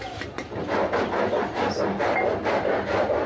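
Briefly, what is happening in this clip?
Biscuit dough ingredients being mixed by hand in a bowl.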